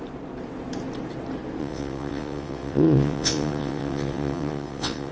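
Close-up eating sounds of crab meat being chewed: faint wet chewing with scattered small clicks, a couple of sharper clicks, and a short hummed 'mm' about three seconds in.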